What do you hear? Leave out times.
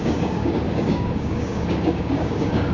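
KiHa 40 series diesel railcar running along the line, heard inside the passenger cabin: a steady rumble of engine and wheels on rail, with occasional light clicks.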